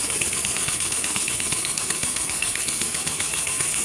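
Home-made cast-aluminium oscillating (wobbler) steam engine running on compressed air, giving a quick, even chuffing of exhaust puffs, about seven a second. It has no flywheel or base fitted yet.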